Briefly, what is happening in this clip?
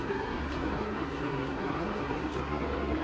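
Steady rush of river water, with a few faint clicks.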